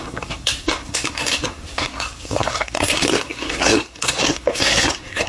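Frozen basil-seed ice being bitten and chewed close to the microphone: irregular sharp crunches and crackles, several a second, as the ice breaks between the teeth.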